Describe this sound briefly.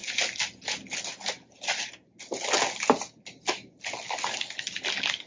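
Tissue paper rustling and crinkling in irregular bursts as it is unfolded inside a cardboard gift box.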